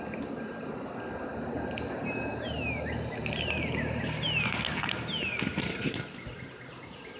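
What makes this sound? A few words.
cicada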